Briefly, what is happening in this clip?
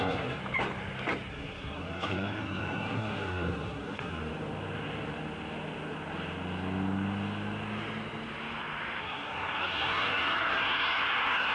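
Range Rover ambulance's engine running.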